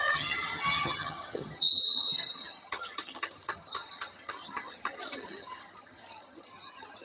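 Referee's whistle blown once, a sharp, steady, high blast of about half a second that stops play, ringing in a large gym. Voices come before it, and scattered sharp knocks and squeaks from the court follow.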